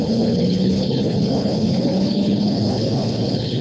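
A car engine idling steadily, a low even hum.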